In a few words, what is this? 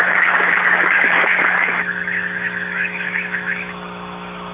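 applause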